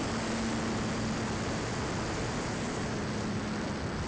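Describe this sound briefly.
Radian Pro RC motor-glider's onboard electric motor and propeller, a steady whine heard close up with wind rushing over the airframe.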